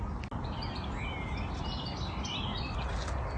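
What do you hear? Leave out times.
Outdoor birdsong.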